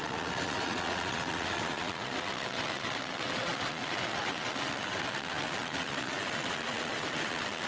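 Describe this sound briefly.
Heavy diesel trucks chained together in a towing convoy, their engines running under load with steady, loud engine and road noise that holds level throughout.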